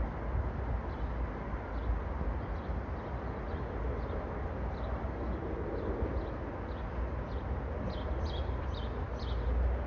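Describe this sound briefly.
Rescue helicopter's rotors and turbine engines heard from the ground as it flies over, a steady low thrum that fades gradually as the helicopter moves away.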